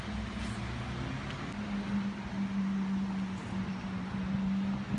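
A steady, low mechanical hum at a constant pitch, like an engine or motor running, growing louder about two seconds in.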